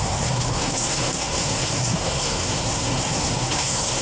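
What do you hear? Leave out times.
Garlic, shallots, potato and carrot chunks frying and sizzling in a pan, stirred and scraped with a wooden spatula.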